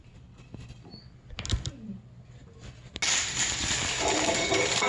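Near quiet with a single soft knock, then, about three seconds in, a paper towel crinkling and rustling against parchment paper as squash strips are patted dry. A sharp knock comes near the end.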